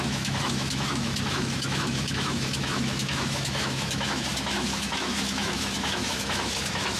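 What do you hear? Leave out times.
An old Ruston Hornsby stationary diesel engine running steadily, with a fast, even clatter over a low hum.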